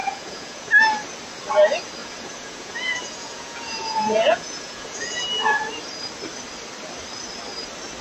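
A domestic cat meowing repeatedly: about five short calls, with a longer drawn-out one in the middle; the call about a second in is the loudest.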